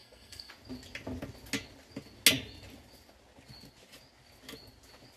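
Light clicks and knocks of plastic washing-machine agitator parts and a small metal pin being handled inside the steel drum, with one sharper click a little before the middle. Faint short high chirps recur in the background.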